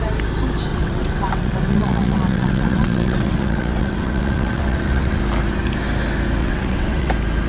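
Volkswagen Golf R's engine idling steadily, with one sharp click just after the start.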